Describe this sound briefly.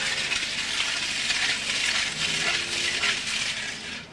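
Cattle mooing repeatedly: several drawn-out calls that rise and fall in pitch, some overlapping, over a steady background hiss.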